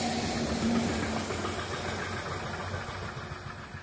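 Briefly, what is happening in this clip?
Two train pass-bys on a rail line.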